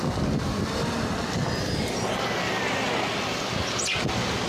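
Harley-Davidson motorcycle's air-cooled V-twin engine turning over and struggling to start: a steady, rough mechanical rumble. The engine would not start readily.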